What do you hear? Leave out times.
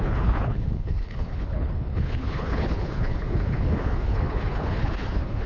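Wind rushing over the camera microphone of a skier going downhill, mixed with skis hissing and scraping over soft spring snow.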